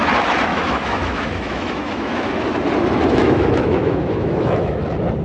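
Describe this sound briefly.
A formation of display jets flying past, their engines making a loud rushing noise.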